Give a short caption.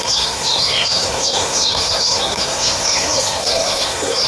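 Woodland birdsong.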